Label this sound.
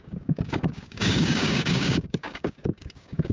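cordless drill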